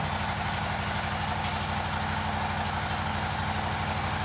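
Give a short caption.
2010 Harley-Davidson Ultra Classic's air-cooled Twin Cam 96 V-twin being started.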